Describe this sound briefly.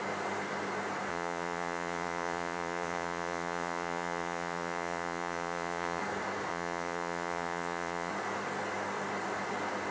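Aquarium air pump and sponge filter running: a steady rushing hiss of air and bubbles with a low, even hum.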